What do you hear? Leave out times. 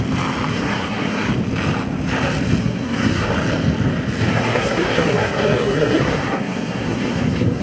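Fire hose spraying water onto a smoking pile of burning garbage, a hiss that comes and goes in stretches. Underneath runs the steady drone of an engine with a constant hum.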